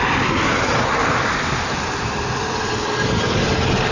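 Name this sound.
road traffic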